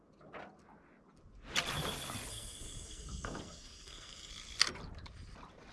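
A cast with a popping rod: a sudden swish about two seconds in, then line running off the reel with a steady high whine and hiss for about three seconds, ending in one sharp click.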